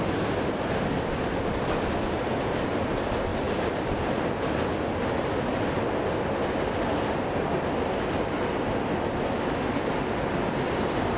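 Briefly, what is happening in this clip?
Subway train running close by on an elevated steel structure: a loud, steady rumble of wheels on rails.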